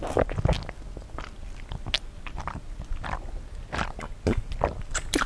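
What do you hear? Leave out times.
Close-miked eating of pan-fried dumplings: steady chewing with crisp crunches and many small clicks from the mouth.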